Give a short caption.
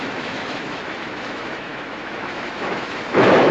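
Heavy rain pouring down steadily.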